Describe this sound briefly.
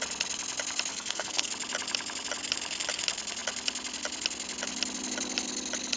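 Bing vertical live-steam toy engine with a fixed cylinder running steadily: a rapid, even ticking clatter of its strokes and moving parts over a hiss, while it drives belt-driven line-shafting pulleys.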